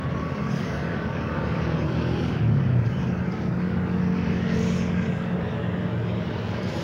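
Road traffic on a nearby street: a steady low engine hum of passing motor vehicles, growing louder through the middle as a car goes by.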